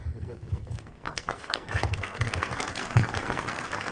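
Audience clapping, building up about a second in and carrying on as a dense patter of claps.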